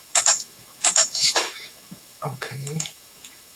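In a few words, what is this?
computer keyboard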